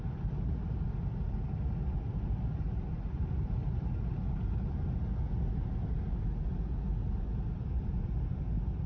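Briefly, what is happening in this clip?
Steady rumble of a car driving along a road, heard inside the cabin: tyre and engine noise at an even speed.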